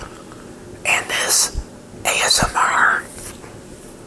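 A man whispering two short breathy phrases close to the microphone, the first about a second in and the second about two seconds in, with a soft low knock between them.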